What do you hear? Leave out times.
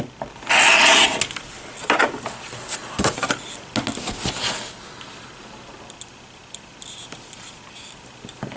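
Rotary cutter drawn along an acrylic quilting ruler, slicing through sewn fabric and its half-square-triangle foundation paper on a cutting mat.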